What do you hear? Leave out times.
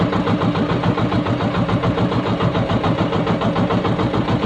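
Engine of a motorized outrigger fishing boat running steadily at constant speed, with a fast, even pulsing beat.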